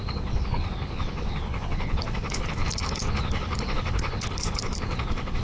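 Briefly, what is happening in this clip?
Dogs panting fast and evenly, with thin, high, falling chirps above the panting.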